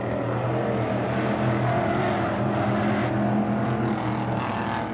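Engines of a pack of dirt-track sportsman coupe race cars running together at racing speed, a steady, loud mix of engine notes.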